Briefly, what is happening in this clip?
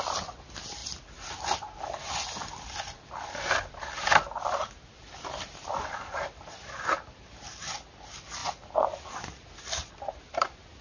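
Handheld berry picker combing through low wild blueberry (bilberry) bushes.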